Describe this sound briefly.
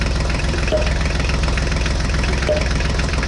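Steady low tractor-style engine idling.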